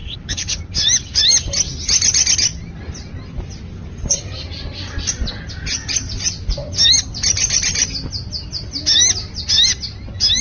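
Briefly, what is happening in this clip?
Sogon (sogok ontong) sunbird singing.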